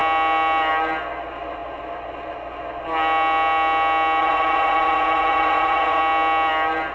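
Model diesel locomotive's onboard sound system sounding its air horn: the MTH Premier O-scale Seaboard Centipede with a Proto-Sound 2 board. A blast ends about a second in, then a long steady blast runs from about three seconds in until shortly before the end. A quieter steady running sound fills the gaps.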